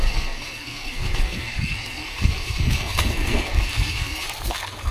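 Shallow bay water sloshing and trickling while a hooked fish is fought and splashes at the surface, with a steady low wind rumble on the microphone and one sharp click about three seconds in.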